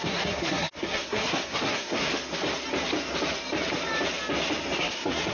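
A marching snare drum beaten with sticks in a fast, steady beat, mixed with people clapping along. The sound breaks off for an instant about half a second in and then carries on.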